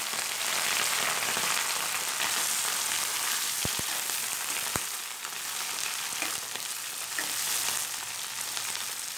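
Eggplant and potato cubes sizzling steadily in hot oil in a frying pan while being stirred with a steel ladle, with a few light clicks of the ladle against the pan.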